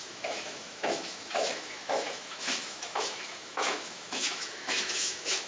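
A cat makes a run of short, faint, scratchy strokes, about a dozen at roughly two a second, and then stops near the end.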